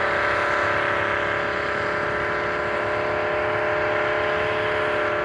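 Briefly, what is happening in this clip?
Wright Earthquake four-wheel-drive tractor's Detroit Diesel engine pulling a 20-bottom plow.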